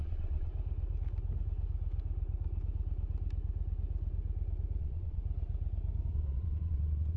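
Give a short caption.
Yamaha V Star 1100's air-cooled V-twin engine idling with a steady low pulsing.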